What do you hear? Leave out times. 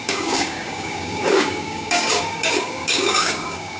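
Metal spoon scraping and clinking against a metal cooking pot in repeated, irregular strokes as beef masala with yogurt and tomatoes is stirred while it fries, with a sizzle underneath.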